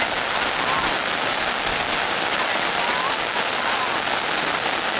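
Heavy rain falling, a steady, dense hiss without let-up.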